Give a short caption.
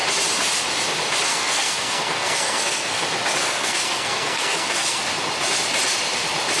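Freight train of container wagons passing at speed, the wheels clicking rapidly and continuously over the rail joints.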